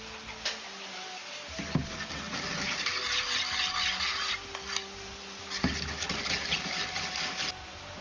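A metal spoon stirring a liquid sauce in a stainless steel bowl. A few clinks against the bowl's side come first, then two spells of rapid scraping stirring.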